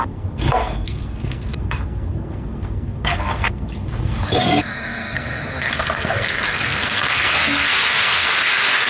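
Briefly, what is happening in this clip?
Kitchen sounds in sequence: hands rubbing and squishing marinade onto chicken in a metal baking tin.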